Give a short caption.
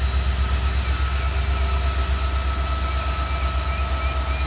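CSX diesel-electric freight locomotive drifting slowly toward the listener.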